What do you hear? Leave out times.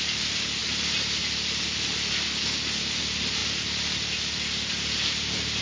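Acorn shelling machine running steadily: a motor hum under a constant dry rattle of acorns and shell pieces pouring through the machine and out of its chute.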